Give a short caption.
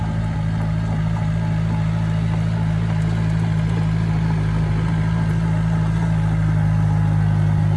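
Small crawler bulldozer's diesel engine running steadily under load as the dozer pushes and spreads dirt with its blade.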